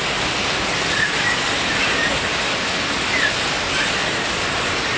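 Freight train coal hopper wagons rolling past on the rails: a steady rolling noise of wheels on track, with a few brief, faint wheel squeals.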